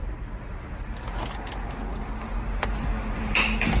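A few light clicks and taps over a faint low hum in a car's cabin, with one sharper click about three and a half seconds in.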